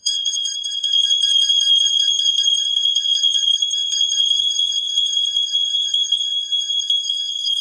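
Interconnected AlphaCo model 761 smoke alarms sounding their test alarm: a loud, high-pitched continuous tone with a fast flutter that starts about a quarter second in and holds steady.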